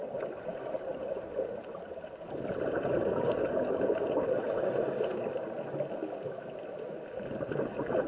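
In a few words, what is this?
scuba bubbles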